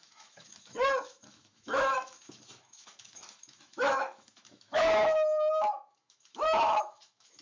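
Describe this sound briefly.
Beagles barking repeatedly and loudly at a Cabbage Patch doll on the floor.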